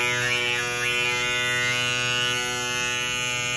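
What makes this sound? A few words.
hair clipper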